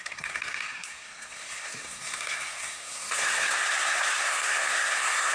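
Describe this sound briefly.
A long chain of dominoes toppling: a continuous rapid clicking clatter of tile against tile.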